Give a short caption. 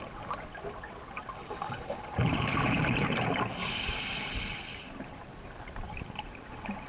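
Sidemount scuba diver breathing through an open-circuit regulator underwater.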